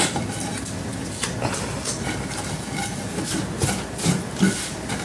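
Hands rubbing along a wooden board, pressing masking tape down onto it, with a few light clicks and two soft knocks near the end.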